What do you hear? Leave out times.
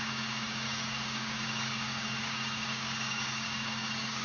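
Vickers Vanguard (Merchantman) airliner's Rolls-Royce Tyne turboprop engines running steadily on the ground: a steady high turbine whine over a low drone.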